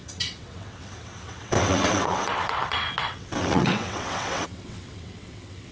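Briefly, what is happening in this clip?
Metal clinks from a wire-coiling machine's reel.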